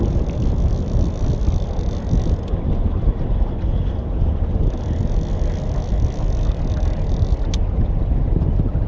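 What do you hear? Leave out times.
Wind rumbling steadily on the microphone over the water.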